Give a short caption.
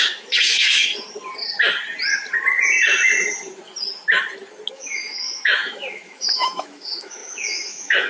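Forest birds calling: scattered chirps.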